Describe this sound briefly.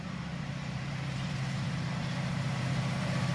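Diesel locomotive hauling a passenger train approaching and passing at speed: its engine note grows louder.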